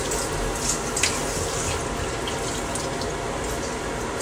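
A metal spoon scraping and tapping lightly as cheese filling is spooned onto dough, a few soft clicks over a steady rushing hiss.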